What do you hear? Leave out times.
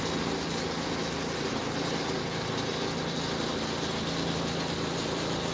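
Water tanker truck's engine running steadily with an even hum, under a constant hiss from water spraying out of its hose.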